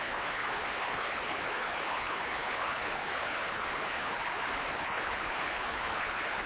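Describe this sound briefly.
Large theatre audience applauding: dense, steady clapping from a full hall.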